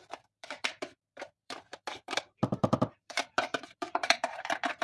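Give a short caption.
A glass bowl being tapped and scraped as grated mixture is emptied out of it.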